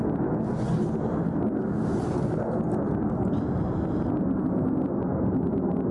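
Wind buffeting the camera's microphone: a loud, steady rumble with two brief hissing rustles about one and two seconds in.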